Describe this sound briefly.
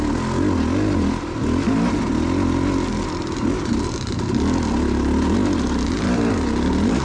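KTM 300 two-stroke dirt bike engine being ridden on a trail, its revs rising and falling continuously as the throttle is worked.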